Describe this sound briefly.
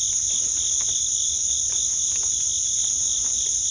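Night insect chorus: a steady, high, unbroken trill, with a lower call pulsing quickly and evenly beneath it.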